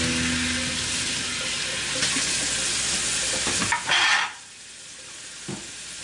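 Kitchen faucet running into a stainless steel sink as glass mason jars are rinsed: a steady hiss of water. About three and a half seconds in there is a brief louder splash, and then the water sounds quieter.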